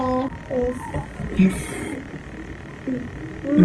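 Short voice sounds at a family meal: a brief gliding vocal sound at the start, a spoken "yes" about one and a half seconds in, then a quiet pause before talking starts again near the end.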